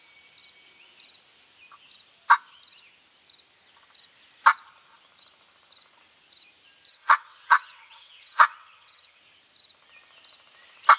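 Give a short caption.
Wild turkeys clucking.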